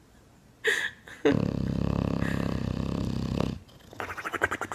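English bulldog snoring in its sleep: a short snort about a second in, then a loud, rattling snore lasting about two seconds, followed by a quieter fluttering breath.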